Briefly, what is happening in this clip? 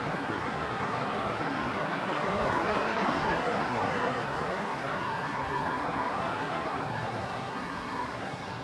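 Road traffic.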